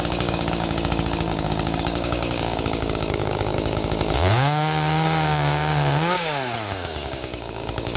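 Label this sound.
chainsaw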